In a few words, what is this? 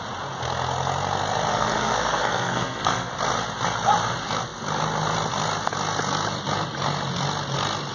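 tractor engine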